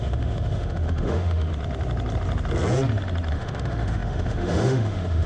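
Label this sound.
scooter engine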